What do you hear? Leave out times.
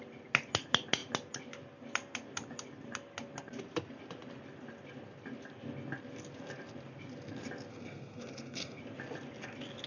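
Boiled eggs being cracked against a stainless steel bowl and against each other.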